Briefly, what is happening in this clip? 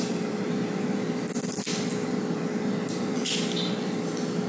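Scattered faint clicks and crackles of adhesive foam dots being peeled from their backing sheet and pressed together into stacks.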